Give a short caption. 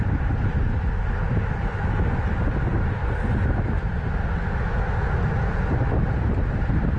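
Steady wind rushing over the microphone of a camera on a road-racing bicycle at speed, with a constant rumble underneath and a few faint steady tones.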